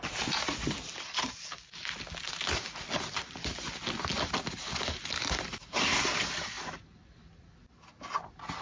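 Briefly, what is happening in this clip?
Unboxing handling noises: plastic packaging rustling and tearing in irregular bursts, with occasional knocks as the monitor's stand parts are lifted from the foam tray and handled.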